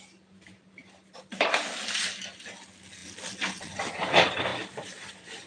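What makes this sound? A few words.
kitchen utensils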